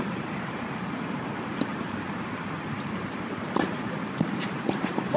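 A tennis racket strikes the ball on a serve: one sharp pop about three and a half seconds in, the loudest sound. It is followed by fainter knocks from the ball bouncing and being played at the far end of the court, under steady outdoor background noise.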